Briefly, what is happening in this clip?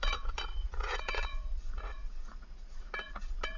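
Metal frying-pan base of a DIY ground pod clanking and ringing as a gimbal head is unscrewed from it by hand: a run of sharp clinks.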